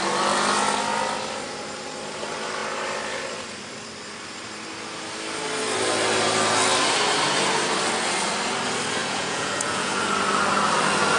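Several motorcycles passing one after another, their engine sound swelling as each group comes close and falling away again, with a quieter lull about three and a half seconds in and a pitch that slides as the bikes go by.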